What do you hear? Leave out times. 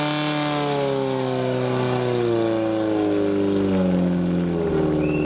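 Portable fire pump's small petrol engine idling.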